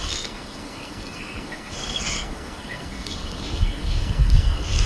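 Spinning fishing reel being cranked in short turns, each a brief whirring, clicking burst, while a hooked fish is played carefully on the line. A low rumble builds near the end.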